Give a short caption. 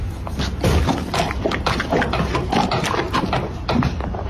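Horse mouthing and chewing an ice pop right at the microphone.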